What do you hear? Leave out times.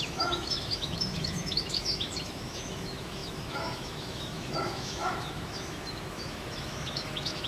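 Small songbirds singing.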